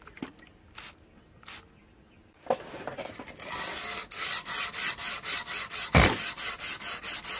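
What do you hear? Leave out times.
A few short spritzes from a glass-cleaner spray bottle.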